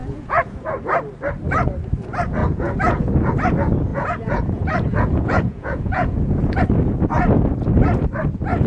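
A Belgian Malinois barking steadily at a helper hidden in a training blind, about two to three sharp barks a second without a break: the bark-and-hold alert of protection-sport training.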